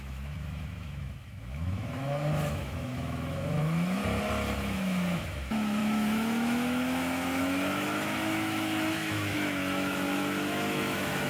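Jeep Wrangler's engine revving hard as it powers through deep mud with its tyres spinning. The engine note rises and falls several times, then jumps higher about halfway through and stays high.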